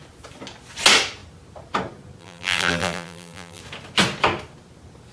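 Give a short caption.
Metal knocks and scrapes as a Porter-Cable router motor is handled and set down into a metal Jessem Mast-R-Lift II router lift: about five separate clunks and rubs.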